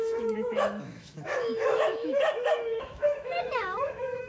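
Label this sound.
dog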